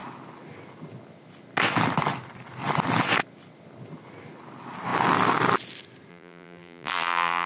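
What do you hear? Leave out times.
Handfuls of glass egg-shaped stones and small beads clattering and skittering across a laminate floor, played backwards.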